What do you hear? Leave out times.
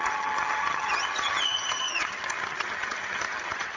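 Concert audience applauding.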